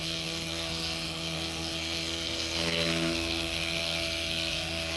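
Pen-style tattoo machine running with a steady electric hum as the needle works into the skin, briefly louder about two and a half seconds in.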